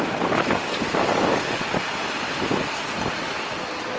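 Busy city street noise at a crosswalk: traffic running and pedestrians passing, with a few short knocks in the first half.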